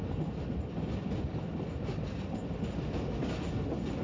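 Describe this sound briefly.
Passenger train running at speed, heard from a coach window: a loud steady rumble of wheels on the rails.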